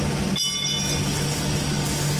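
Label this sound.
machinery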